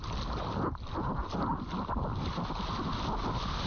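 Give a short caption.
Seawater rushing and splashing around an action camera at water level as a surfboard moves through choppy sea, with wind buffeting the microphone.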